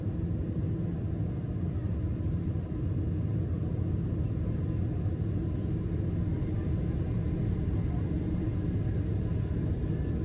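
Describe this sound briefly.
Steady low rumble of a Boeing 777 airliner heard from inside the passenger cabin: engine and airflow noise, even throughout with no change in pitch.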